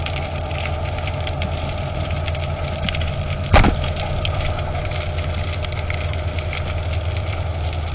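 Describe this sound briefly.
Heard underwater.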